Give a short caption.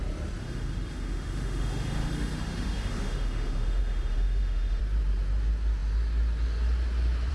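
Street traffic rumbling steadily.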